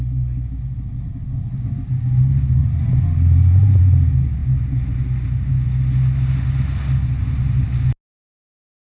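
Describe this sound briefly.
A car's engine and a low rumble of wind and road noise, picked up by a camera outside the car as it drives off.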